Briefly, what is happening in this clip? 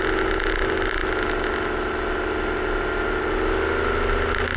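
Cummins turbo-diesel inline-six of a Dodge Ram 2500 working under load while its front V-plow pushes heavy, dense snow.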